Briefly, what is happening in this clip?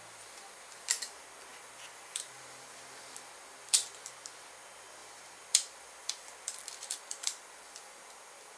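A roller speargun being handled and rigged: irregular sharp clicks and light knocks of its parts.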